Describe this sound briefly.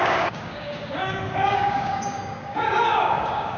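Live gym sound of a basketball game: a ball dribbling on the hardwood floor, short high squeaks, and players calling out on the court.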